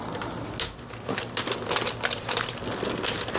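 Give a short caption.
LEGO Technic plastic parts clicking and rattling as they are handled and snapped together while the suspension is attached.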